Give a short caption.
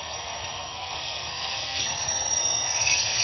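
HO-scale Union Pacific gas turbine locomotive model running with its sound on, giving a steady jet-like turbine whine with a high whistle.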